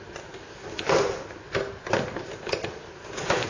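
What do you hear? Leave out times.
Pliers gripping and twisting copper wire stitches that draw thin plywood kayak panels together, giving an irregular run of sharp clicks, scrapes and knocks, several of them loud.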